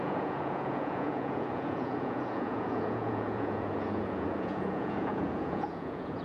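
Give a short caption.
Articulated electric trams running along street track: steady rumble and clatter of the wheels on the rails.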